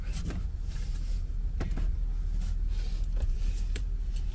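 A steady low rumble with a few light clicks and taps from a new Renogy inverter and its small fittings being handled.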